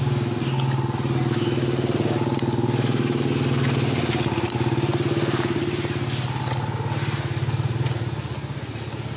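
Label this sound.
engine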